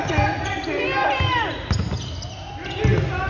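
Basketball dribbled and bouncing on a hardwood gym court during play, with players' shouts and voices echoing in the large gym.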